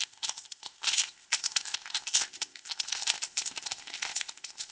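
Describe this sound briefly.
Foil wrapper of a Pokémon trading card booster pack crinkling and crackling in irregular bursts as fingers work at the top to tear it open.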